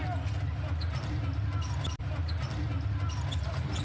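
Basketball arena crowd noise, a steady low rumble, with a basketball bouncing on the hardwood. About halfway through the sound cuts out for an instant and comes straight back.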